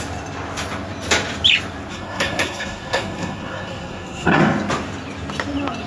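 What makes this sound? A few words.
budgerigar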